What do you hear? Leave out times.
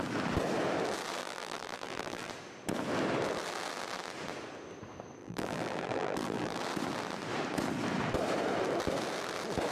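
Aerial fireworks going off in rapid succession.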